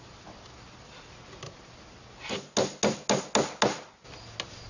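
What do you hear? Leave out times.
Hammer driving nails into a wooden chair frame.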